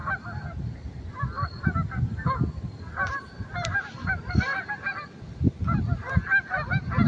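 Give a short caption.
A flock of Canada geese honking, many short calls overlapping almost without a break.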